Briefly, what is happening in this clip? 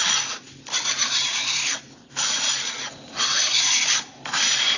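Gaffer tape being pulled off the roll and torn into small tabs.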